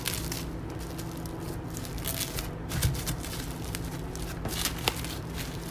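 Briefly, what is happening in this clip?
Plastic cling film crinkling as it is wrapped around pastry dough and the dough is pressed flat through it by hand.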